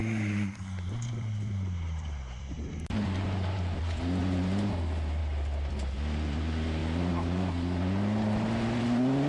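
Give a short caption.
Ariel Nomad 2's turbocharged four-cylinder engine being driven hard on a gravel rally stage, revving up through the gears and dropping back again and again as the driver lifts off and brakes for bends.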